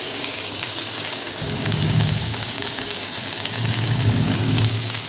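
Egg bhurji frying in oil in a pan with a steady sizzle while a metal spatula stirs it. A low hum swells twice.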